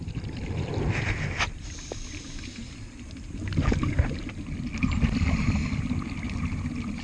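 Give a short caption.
Scuba diver breathing through a regulator underwater.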